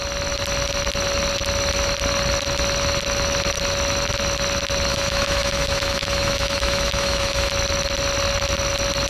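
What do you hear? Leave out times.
Crackling static over a steady hiss and a steady mid-pitched whine on a light aircraft's intercom audio, with dozens of irregular sharp clicks.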